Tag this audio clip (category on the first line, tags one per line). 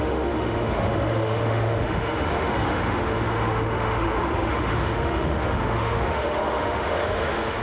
Sound effects > Vehicles
flying
helicopter
engine
propeller
chopper
overhead